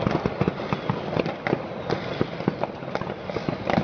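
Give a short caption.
Many fireworks and firecrackers going off at once all over a city, a continuous dense crackle of bangs and pops with no let-up.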